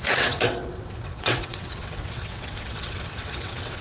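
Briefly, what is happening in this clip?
Bicycle chain being refitted: sharp metal clicks and clinks as the chain is handled and joined.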